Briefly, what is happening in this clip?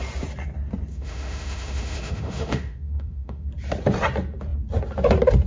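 A cardboard box being opened by hand.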